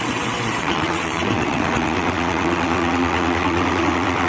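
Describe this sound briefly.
Homemade diesel-driven band sawmill running steadily.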